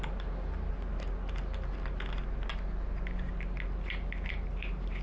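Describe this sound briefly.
Small clicks and ticks of hard plastic being handled: the threaded spray nozzle of a Nemo Helio Pressure Shower being unscrewed and turned in the hands.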